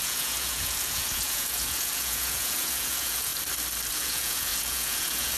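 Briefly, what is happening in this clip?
Water running steadily into a bathtub, an even rushing hiss.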